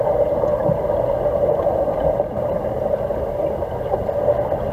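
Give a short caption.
Underwater pool ambience heard through a submerged camera: a steady low hum and water noise.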